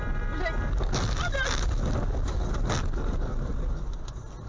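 Car collision heard from inside the dashcam car. Over loud, steady road and engine rumble, a harsh burst of crash noise comes about a second in and a sharp impact bang about three seconds in, then the noise dies down.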